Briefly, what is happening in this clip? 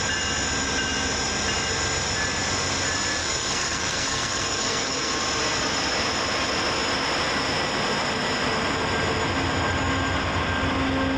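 VIA Rail GE P42DC diesel locomotive approaching and running past at close range.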